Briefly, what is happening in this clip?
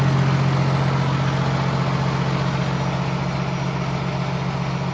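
Cummins L9 inline-six diesel of a 2019 Western Star 4700 truck idling steadily.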